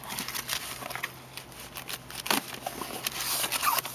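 Cardboard shipping box being handled and opened: scattered scrapes, knocks and crackles of cardboard, with crumpled packing paper rustling near the end.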